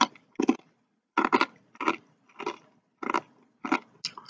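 Person chewing crunchy rolled tortilla chips (Takis-style): a steady run of crisp crunches, about two a second.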